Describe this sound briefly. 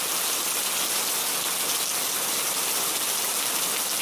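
Steady rain: an even, unbroken hiss with faint scattered drop ticks.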